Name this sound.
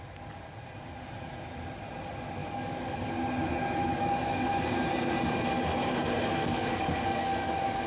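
electric locomotive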